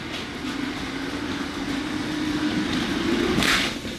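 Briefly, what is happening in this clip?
Motorised Lego Maersk train running on plastic Lego track.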